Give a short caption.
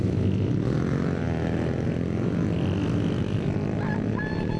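Several small pit bike engines running and revving at once.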